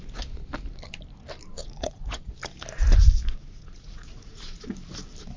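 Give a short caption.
Macarons being bitten and chewed close to the microphone: crisp shell crunches and soft, moist chewing, irregular and continuous. One louder low thump comes late on.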